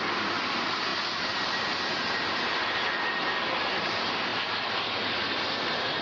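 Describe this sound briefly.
Boeing 747's four jet engines on landing approach with the gear down: a steady, even jet noise.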